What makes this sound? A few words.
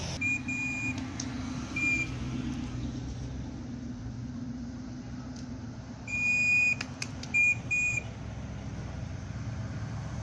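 car engine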